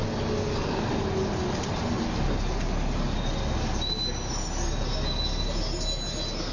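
A vehicle running with a steady low rumble. Thin high squeals come and go from about four seconds in.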